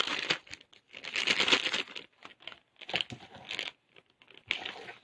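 A bag of baking mix crinkling in several short, irregular bursts as it is handled and opened.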